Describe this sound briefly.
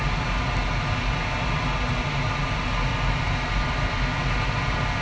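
Steady, loud drone of a commercial wok station: the gas wok burner and overhead extractor fan running without change.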